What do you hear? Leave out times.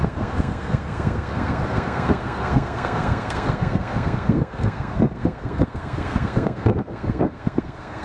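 A fishing boat's engine running steadily.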